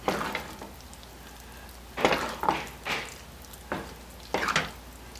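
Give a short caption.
Wooden spoon stirring thick, wet sweet pongal (cooked rice mashed into jaggery syrup) in a pressure cooker pot, in about five separate bursts of strokes.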